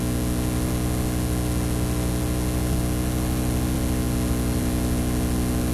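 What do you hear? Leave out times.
Steady hiss and electrical mains hum from a blank, unrecorded stretch of videotape, with no programme sound.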